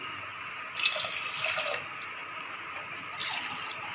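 Water poured from a glass into an aluminium pressure cooker onto dry broken wheat and moong dal, splashing in two spells: about a second in, then again near the end.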